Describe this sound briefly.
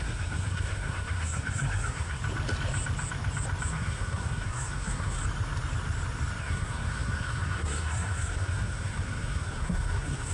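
Insects calling in a rice field: a steady fast trill.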